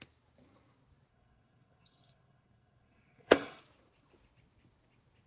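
A plastic whiffle ball bat hitting a whiffle ball: one sharp crack about three seconds in, ringing briefly, with a fainter click near the start.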